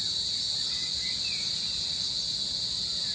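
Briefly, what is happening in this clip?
Steady high-pitched insect chorus, with a few short bird chirps scattered through it.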